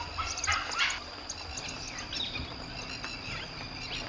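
Dholes (Indian wild dogs) giving many short, high-pitched squeaks and chirps, some falling in pitch, over a steady high insect drone.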